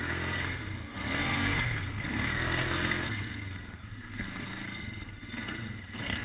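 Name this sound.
ATV engine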